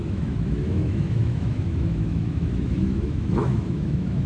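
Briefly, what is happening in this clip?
Motorcycle engines in a slow convoy: a steady low rumble, with pitch rising and falling now and then as bikes rev.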